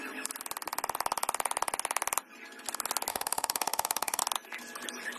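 Rapid, even clicking in two bursts of about two seconds each, with a short break between them.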